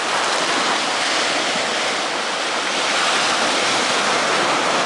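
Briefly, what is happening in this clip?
Sea surf breaking and washing over shoreline rocks.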